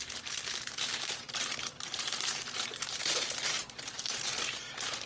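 Clear plastic bag crinkling and crackling as hands pull a radio transmitter out of it.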